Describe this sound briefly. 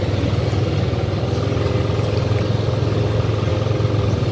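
Motorbike engine running steadily, an even low hum throughout.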